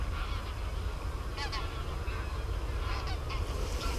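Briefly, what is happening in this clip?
A flock of wild geese flying over, honking: many short, overlapping calls that keep on throughout, over a steady low rumble.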